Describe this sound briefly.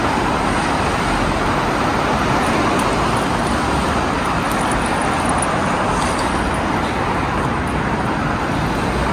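City road traffic.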